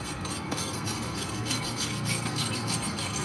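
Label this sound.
welding arc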